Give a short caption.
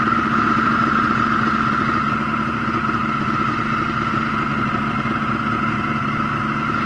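Yamaha snowmobile engine running steadily under a rider.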